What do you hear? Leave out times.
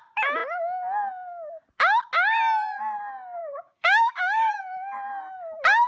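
Long-haired chihuahua howling.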